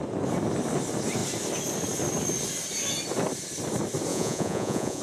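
A road-rail Unimog shunts a rake of sliding-wall freight wagons, and the wagons rumble steadily as they roll over the track. A high wheel squeal rises out of the rumble about two seconds in and lasts around a second.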